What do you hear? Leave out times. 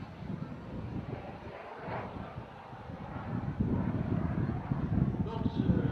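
Twin JetCat P200 model turbojets of a jet-powered Cri-Cri microlight in flight.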